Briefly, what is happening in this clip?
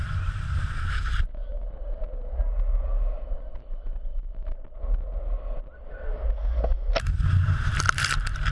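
Wind buffeting the microphone of a pole-mounted action camera while skiing downhill, with skis hissing and scraping over the snow.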